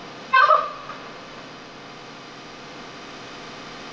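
A woman's short, high-pitched anguished cry in two quick sharp pulses about half a second in, over a faint steady room hum.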